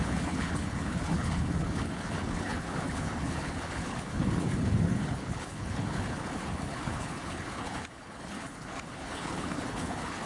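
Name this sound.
rain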